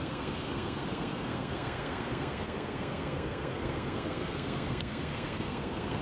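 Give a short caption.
Water pouring over a low river spillway: a steady, even rush of white water.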